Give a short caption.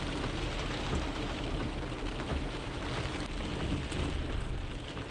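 Rain falling on and around a vehicle, over a constant low rumble.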